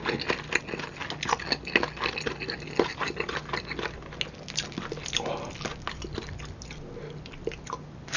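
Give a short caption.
Close-miked chewing of spicy kimchi stew with Spam, tuna and rice: wet mouth sounds and crunching of kimchi.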